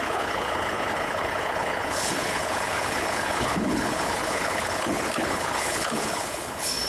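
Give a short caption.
Heavy cargo truck's engine running steadily.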